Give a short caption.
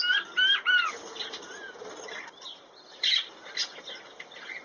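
King quail calling.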